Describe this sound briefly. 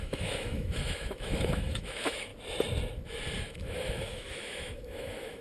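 A climber's heavy breathing mixed with clicks, rattles and scuffs from hands, shoes and gear working up steel hand cables, in quick, irregular strokes.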